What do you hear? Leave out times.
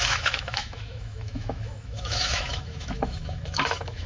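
Cooked palm nuts scraped by hand out of a metal colander into a wooden mortar.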